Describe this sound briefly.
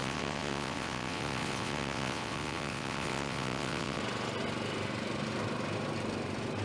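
Stone 655PM mortar mixer running, its 1.5 HP Baldor Reliance electric motor giving a loud, steady mechanical hum that starts suddenly and holds even.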